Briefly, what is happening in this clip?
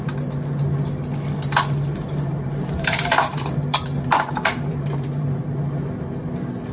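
Loose mortar and sandstone bits being scraped and pulled by hand from a hole in a stone foundation wall.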